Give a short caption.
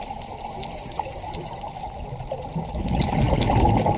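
Scuba diver's exhaled bubbles from a regulator, heard underwater.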